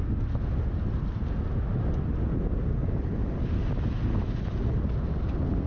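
Wind rushing over the microphone of a camera on a moving car, mixed with the car's road noise: a steady, heavy rumble with a hiss above it.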